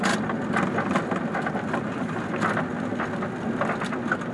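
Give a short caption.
A vehicle driving over a gravel road, heard from inside the cab: a steady engine and tyre rumble with gravel crunching under the tyres and scattered sharp clicks of stones.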